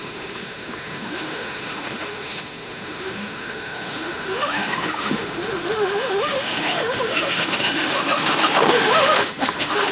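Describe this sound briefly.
Radio-controlled rock crawler truck driving through a shallow rocky stream, its motor and drivetrain noise growing louder as it comes close.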